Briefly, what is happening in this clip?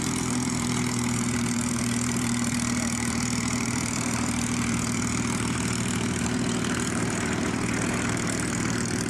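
North American P-51D Mustang's Packard Merlin V-12 engine running steadily at idle, propeller turning, as the fighter taxis on the ramp.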